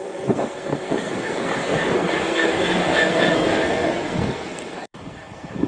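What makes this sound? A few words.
diesel locomotive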